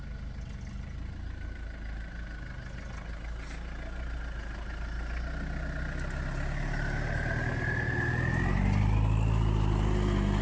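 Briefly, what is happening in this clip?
Engines of off-road 4x4s, a Suzuki Vitara and a Toyota Land Cruiser, idling and revving in bursts as they work along a muddy trail.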